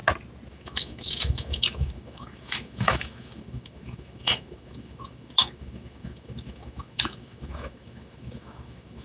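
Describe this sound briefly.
Sparse small sharp clicks and crunches close to the microphone, scattered irregularly through a pause.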